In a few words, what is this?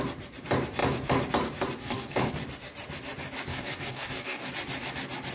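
sharpening plate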